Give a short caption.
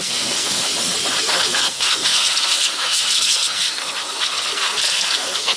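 Compressed-air blow gun hissing as it blasts dust off a tractor.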